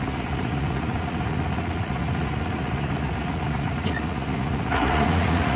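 John Deere 7405 tractor's diesel engine idling steadily, growing louder about five seconds in.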